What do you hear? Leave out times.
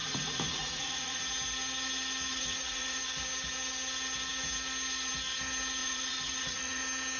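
Handheld rotary tool running with a steady high-pitched whine, its small bit grinding into the steel of a hatchet head.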